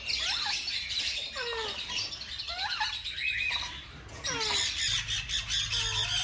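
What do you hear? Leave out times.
Baby parrots making food-begging calls during hand-feeding: a continuous, rapid, raspy squawking with short gliding chirps mixed in. It drops out briefly a few times.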